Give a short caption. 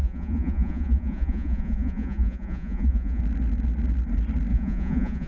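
Steady wind noise rushing over the microphone of a camera riding on a racing bicycle at speed: a constant deep rumble.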